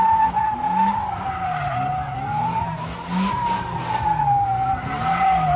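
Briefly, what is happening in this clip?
Polaris Slingshot doing a burnout in circles. Its rear tyre squeals in one long, slightly wavering screech, while the engine revs rise and fall over and over.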